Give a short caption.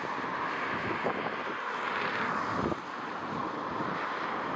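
Jet airliner engine noise, swelling and easing, with gusting wind buffeting the microphone.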